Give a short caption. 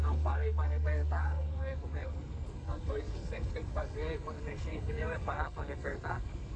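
Diesel truck engine droning low inside the cab while driving.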